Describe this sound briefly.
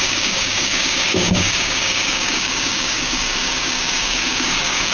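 Carrot and garlic chives stir-frying in a hot wok: a steady sizzle, broken by several sharp scrapes and clacks of the metal spatula against the pan as the vegetables are tossed.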